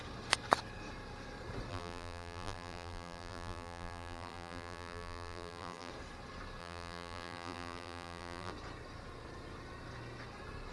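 Boat outboard motor running steadily at low speed while trolling, a constant hum with water wash. Two sharp clicks about half a second in.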